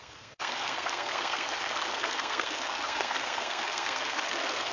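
Shallow stream water running over and around a low wall of stones, a steady rush that starts abruptly just under half a second in.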